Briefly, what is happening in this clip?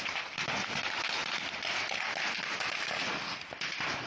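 Gunshots: many sharp cracks and pops going off in quick, irregular succession.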